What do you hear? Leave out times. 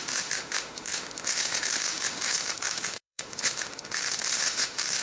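3x3 speed cube turned rapidly from memory in a blindfolded solve: a dense stream of quick plastic clicks and clacks as the layers snap round, in louder and quieter spurts.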